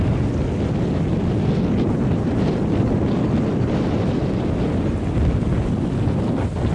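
Wind buffeting the microphone, a steady low rumble, over small waves lapping at the shoreline.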